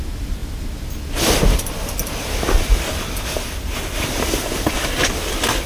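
Rustling of clothing and gear with scattered sharp clicks and light knocks, starting about a second in, as an ice angler in a fabric shelter moves and works a jigging rod on a hooked fish.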